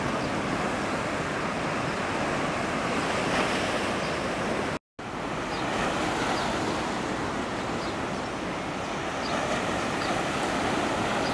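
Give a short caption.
Ocean surf breaking and washing up onto a sandy beach, a steady rushing wash that swells and falls with the waves.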